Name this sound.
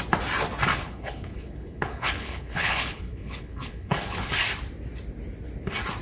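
body filler mixing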